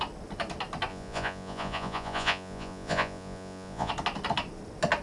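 Keys clacking on a Commodore PET's keyboard: irregular clicks in short runs with brief pauses, the longest pause a little after the middle.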